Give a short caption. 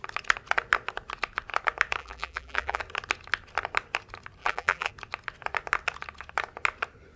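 Fingers rapidly tapping and clicking on the keycaps of a small mechanical keyboard held close to the microphone, a dense patter of clicks.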